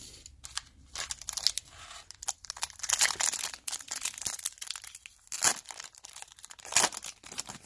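Foil wrapper of a trading-card pack being torn open and crinkled by hand: a run of irregular crackles and rips with short pauses.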